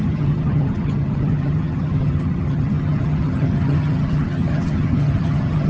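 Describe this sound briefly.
Bus engine and running rumble heard from inside the passenger cabin as the bus drives in to arrive at the station.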